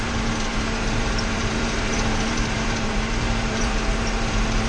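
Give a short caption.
Old John Deere's engine running steadily as it drives along, heard from inside the cab: a constant low hum with a steady tone.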